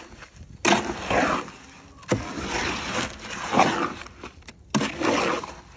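Hoe scraping and churning dry concrete mix in a steel wheelbarrow. There are about four strokes, each starting sharply and trailing off in a gritty scrape.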